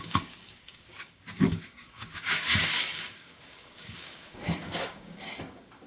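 Workbench handling noises after drilling: a few light knocks and taps of wood and tools on the bench, rubbing, and a short brushing sound about halfway through.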